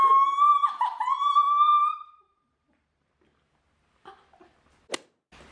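Two women giving a long, high-pitched excited scream that lasts about two seconds and then stops. A single sharp click follows about five seconds in.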